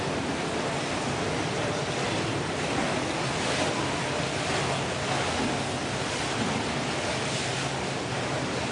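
Steady underwater rushing hiss of a swimming pool picked up by a submerged camera, with a low steady hum beneath it.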